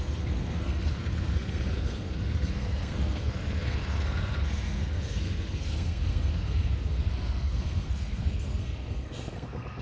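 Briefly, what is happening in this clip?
Freight train of autorack cars rolling past: a steady low rumble of wheels on rail, with faint clicks and brief light squeals.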